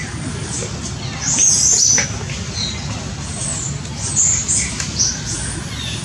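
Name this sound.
animal chirps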